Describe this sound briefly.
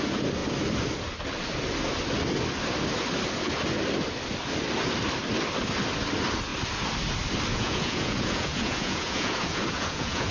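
Wind rushing over the camera microphone and a snowboard's edges scraping and sliding on snow while riding downhill.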